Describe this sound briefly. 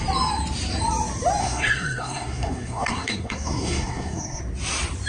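Dogs whining and yelping.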